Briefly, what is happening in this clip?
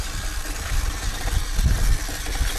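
Homemade RC car driving over a dirt track, its two high-speed geared DC drive motors running with a faint steady whine over a heavy, uneven low rumble.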